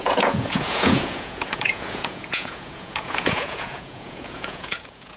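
Scattered metallic clicks and clanks from handling a 1-pound propane cylinder and its regulator fittings, with a short hiss about half a second in.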